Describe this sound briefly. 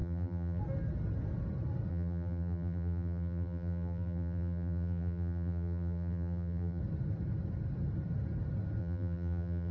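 Jet airliner engines at takeoff thrust, heard from inside the cabin.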